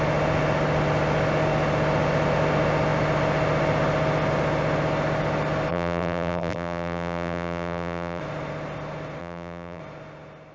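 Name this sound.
train engine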